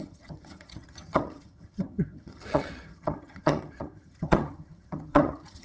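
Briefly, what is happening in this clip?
Irregular taps, knocks and scuffling on a wooden toy dollhouse as a green-cheeked conure tussles with a budgie held against it by hand.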